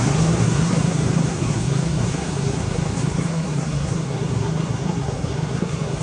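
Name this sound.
motor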